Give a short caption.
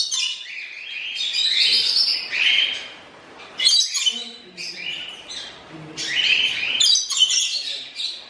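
Parrots squawking and whistling in a busy run of calls: short squawks mixed with whistles that rise and fall.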